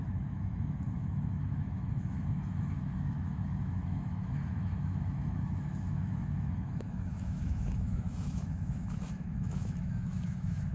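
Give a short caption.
Combine harvester's diesel engine running steadily in a low, even drone while it harvests paddy.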